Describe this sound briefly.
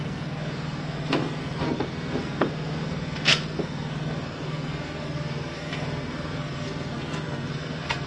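Steady low hum of an idling diesel truck engine.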